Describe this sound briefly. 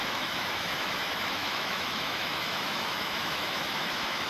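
Whangarei Falls' water rushing steadily: a continuous, even hiss of falling and running water, with a few brief clicks.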